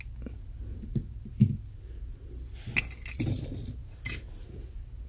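Small plastic clicks and clinks of an opened Toyota smart-key fob being handled, its circuit board and coin-cell holder set down. The sharpest click comes about two and a half seconds in, followed by about a second of scratchy handling noise and another click.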